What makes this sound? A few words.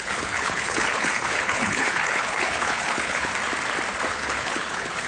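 audience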